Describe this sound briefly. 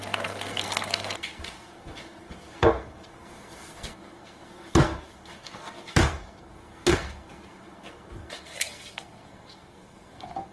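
Hard plastic containers handled on a wooden counter: a powder tub, its lid and the parts of a shaker bottle clicking and knocking as a drink is made up, in scattered sharp taps with quiet gaps between.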